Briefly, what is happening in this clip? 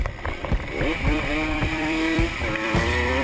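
Hercules GT racing moped's 50 cc two-stroke engine heard from the rider's helmet: a run of sharp knocks and clatter.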